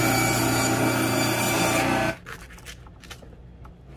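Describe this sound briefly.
Electric meat band saw cutting through a piece of tuna.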